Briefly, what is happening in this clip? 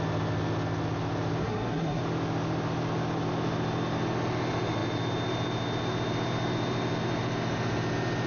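Ultralight aircraft's piston engine and propeller running steadily at high power through a takeoff and climb, heard from inside the cockpit.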